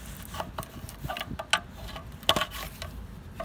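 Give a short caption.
Metal clinks, knocks and scrapes as a screwdriver pries the Vauxhall Astra H's rear brake caliper loose and it is worked off the disc.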